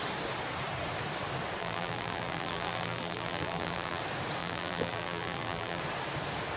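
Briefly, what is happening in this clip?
Steady rushing outdoor ambience, a wind-like or water-like hiss.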